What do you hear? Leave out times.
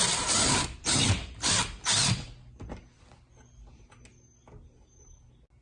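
Ryobi cordless impact driver driving a self-tapping screw through a metal hose clamp into pegboard.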